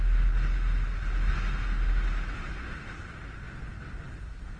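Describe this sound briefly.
Wind buffeting the microphone as a low rumble that swells and eases, over the steady running of a small motorboat's outboard engine under way.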